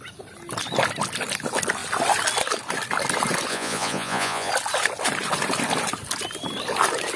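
Thick muddy water sloshing and squelching in a plastic tub as a hand swishes and scrubs a toy car under the surface: a steady run of wet splashes and gurgles.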